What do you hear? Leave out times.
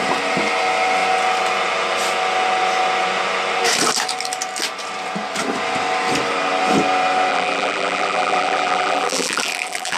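Homemade motor-driven log splitters running with a steady hum while their spinning arms drive a wedge or hammer into logs. Each strike splits the wood with a loud sharp crack, about a dozen times at irregular intervals.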